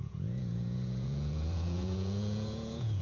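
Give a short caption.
2017 Triumph Street Triple 765R's inline three-cylinder engine through an SC-Project SC1-R titanium exhaust, heard without wind noise.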